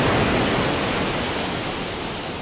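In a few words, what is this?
ocean surf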